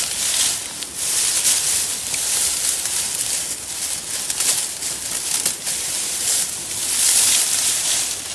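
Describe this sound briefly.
Leafy branches rustling and crackling as they are pushed and tucked into a bamboo shelter frame, in uneven surges.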